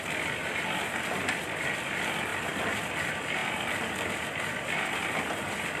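Mustard oil expeller mill running, its flat drive belts turning: a steady mechanical noise that does not change.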